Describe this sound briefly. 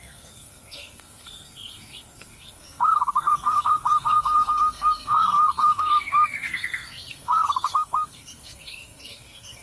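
Zebra doves (perkutut), a female and a male, calling back and forth: about six bursts of rapid, evenly repeated notes with pauses between, some opening with a short rising note. Fainter, higher chirping and a steady high hiss run behind them.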